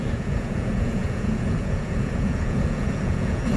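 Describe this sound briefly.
Diesel locomotive running, a steady low rumble.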